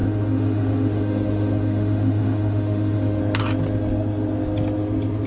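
Steady machine hum: a low drone with several held tones above it, unchanging throughout. A brief clatter about three and a half seconds in.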